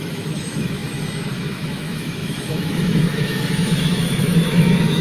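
Small piston-engined helicopter running on the ground: a steady engine-and-rotor drone that grows louder about three seconds in.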